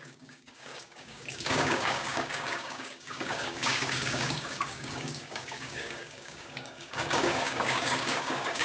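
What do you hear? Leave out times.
Water running and splashing while a person washes and scrubs lathered skin and hair with a sponge.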